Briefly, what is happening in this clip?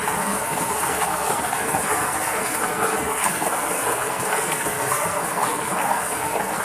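Small rocky stream running steadily over two little cascades between boulders, an even rush of splashing water.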